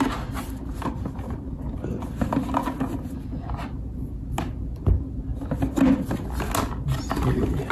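Hands handling a plastic drip coffee maker and its power cord: soft rustling and light clicks, with a sharp plastic knock about six seconds in and a smaller one shortly after as the lid is worked open.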